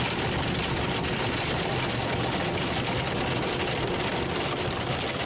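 Water spray from a Ryko Softgloss XS rollover car wash beating on the car's windshield and body, heard from inside the cabin as a loud, steady hiss over a low machine hum. It cuts off near the end.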